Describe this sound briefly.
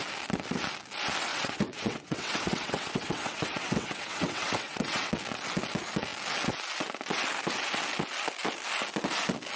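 120-shot compound fireworks cake firing shot after shot: a dense run of sharp launch and burst reports over continuous crackling from the crackle stars.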